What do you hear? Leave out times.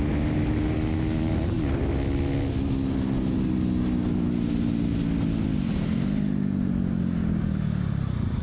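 KTM RC 390's single-cylinder engine being ridden hard, its pitch climbing under acceleration and dropping back at each gear change many times over.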